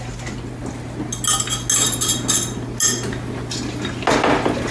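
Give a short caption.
Metal utensil stirring and scraping around a stainless steel Instant Pot inner pot, mixing gelatin into hot milk, with small ticks and scrapes.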